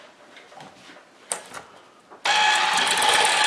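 Electric hand mixer switched on about two seconds in, running steadily with a motor whine as it beats an egg into creamed butter and sugar in a steel bowl. Before it starts, a few light clicks and knocks of handling.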